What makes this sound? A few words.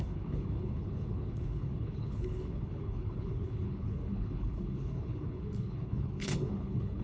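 camera shutter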